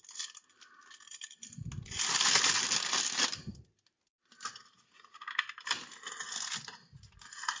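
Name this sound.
plastic bag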